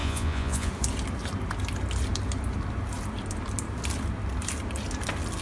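Freshly made, still-sticky slime being kneaded and squeezed by hand, making many small, irregular wet clicks as it pulls away from the fingers.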